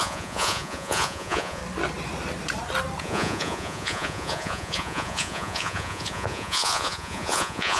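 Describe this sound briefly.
Super crispy deep-fried chicken skin being bitten and chewed.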